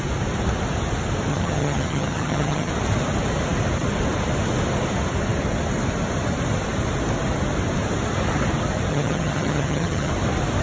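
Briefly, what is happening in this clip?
Steady rush of the Manavgat River's water pouring over its low, wide waterfall and churning past in whitewater.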